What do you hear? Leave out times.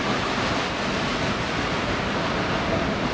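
Steady rushing noise of a steam train under way, heard from an open-sided passenger car: the cars rolling on the rails and the locomotive working.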